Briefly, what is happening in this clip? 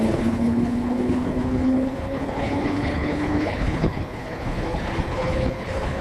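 Strathclyde SPT electric multiple unit pulling away along a platform: its motor whine rises steadily in pitch as it gathers speed, over repeated clicks and knocks from the wheels on the rails.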